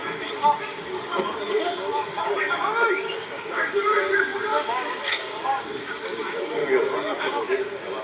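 Indistinct voices of spectators and players around the field, calls and chatter that come and go, with a short sharp click about five seconds in.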